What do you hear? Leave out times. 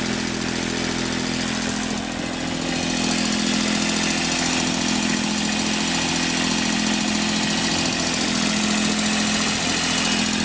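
Kubota D1105 three-cylinder diesel engine of a Jacobsen LF1880 fairway mower running.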